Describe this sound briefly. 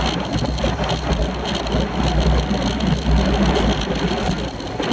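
Steady rush of wind buffeting a bike-mounted camera's microphone, mixed with road noise, while riding at racing speed in a pack of road cyclists.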